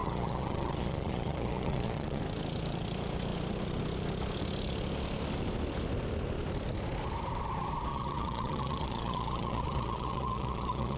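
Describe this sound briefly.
Small petrol engine of a go-kart running under load, its engine note rising and falling several times as it is throttled.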